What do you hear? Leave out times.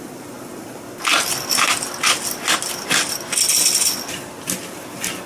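Kitchen prep sounds: scattered clinks and taps of a spoon and chopsticks against a glass mixing bowl while shredded potato is mixed with frying powder.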